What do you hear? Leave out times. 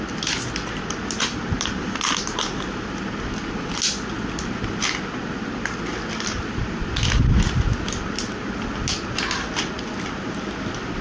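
Clear plastic packaging crinkling and crackling as it is handled and pulled open, in irregular sharp crackles.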